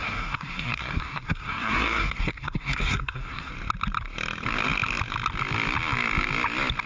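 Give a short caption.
Dirt bike engine heard from a camera on the bike, revving up and down repeatedly as the rider goes around a motocross track, with wind buffeting and knocks on the microphone.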